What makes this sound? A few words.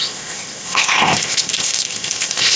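pressure cooker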